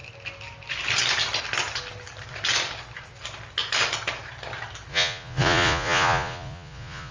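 Mason jar of fermented guacamole being twisted open under gas pressure built up by fermentation, the mash exploding out under the lid in a run of short noisy bursts. A sharp crack about three-quarters of the way through is the loudest moment.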